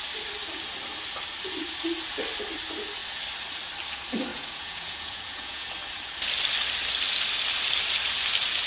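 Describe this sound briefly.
Food sizzling in a hot frying pan.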